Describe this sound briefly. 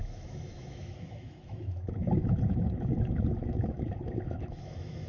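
Scuba diver breathing through a regulator underwater: about four breaths, each a long low bubbling as the breath is exhaled and a short sharp hiss as air is drawn in.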